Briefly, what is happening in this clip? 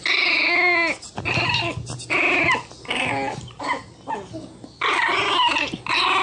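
Miniature pinscher puppies growling and yapping in rapid short bursts, with a few higher yelps, while they play-fight.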